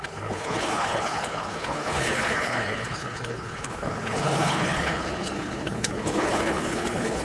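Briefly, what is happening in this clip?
Car interior noise while driving: engine and tyre/road noise heard from inside the cabin.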